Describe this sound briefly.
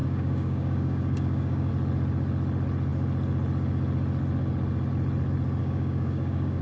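Fishing boat's engine running steadily.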